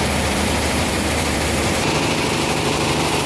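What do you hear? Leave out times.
Band sawmill machinery running steadily with a loud low drone while the log is set in place.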